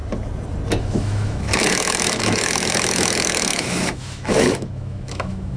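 Impact wrench hammering for about two seconds, starting about one and a half seconds in, breaking loose a tight bolt on an AC line fitting at a Ford Focus's condenser.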